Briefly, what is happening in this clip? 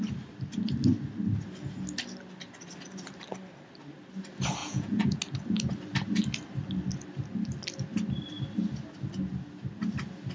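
A Pekingese chewing and gnawing on a rawhide treat.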